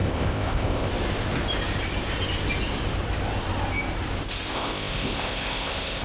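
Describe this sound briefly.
Robotic palletizing line for 5-litre water bottle packs running: a steady machine rumble and hum from the roller conveyors and robot cell.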